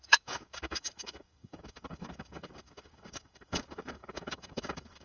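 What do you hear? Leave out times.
Scattered light clicks, taps and scraping of things being handled, irregular and fairly quiet.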